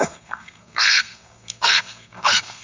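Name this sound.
animal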